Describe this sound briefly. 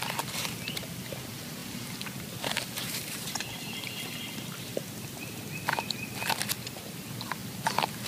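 A puppy chewing and tearing the husks off an ear of corn on the cob.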